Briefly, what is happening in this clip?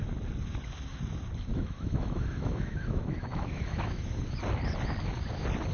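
Wind rushing over the microphone of a body-worn camera on a skier going downhill, mixed with skis sliding over snow.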